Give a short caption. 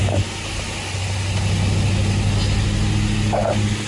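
Box Chevy Caprice engine being started: a few short cranking sounds.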